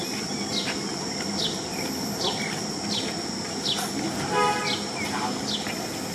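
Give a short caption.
Forest insects.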